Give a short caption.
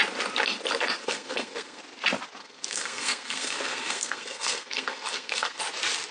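Close-miked eating sounds of a large cream-filled doughnut dusted in sugar.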